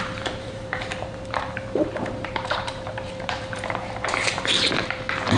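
Plastic crinkling and rustling as the straw wrapper is torn off a Kool-Aid Jammers drink pouch, with scattered small clicks and a sharper crackle near the end. A faint steady hum runs underneath.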